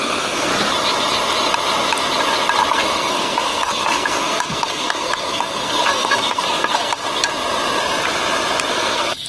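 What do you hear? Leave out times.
Small portable gas canister stove burning with a steady hiss.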